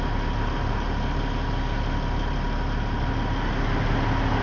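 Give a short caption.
Peterbilt 379 car-carrier truck's diesel engine running at a steady idle while the trailer's hydraulic decks are repositioned.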